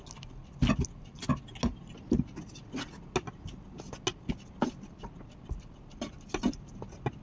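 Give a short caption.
Irregular light clinks and knocks of a serving spoon against a pot and a glass bowl as okra soup is dished out.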